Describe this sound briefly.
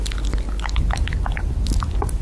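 Dense, irregular crisp clicks and crunching taps.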